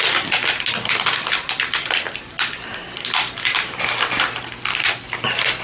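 Plastic snack wrapper crinkling and crackling as it is worked open around a stroopwafel, in quick irregular bursts.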